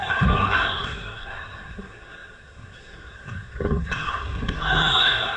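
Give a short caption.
Volleyball rally in a gym: players shouting calls to each other, with two sharp thuds of the volleyball.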